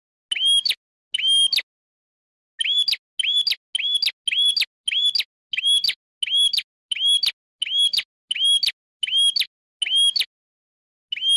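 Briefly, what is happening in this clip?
Prinia (prenjak) calling.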